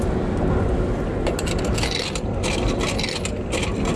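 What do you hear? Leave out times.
Coins clinking and dropping as they are fed into a coffee vending machine.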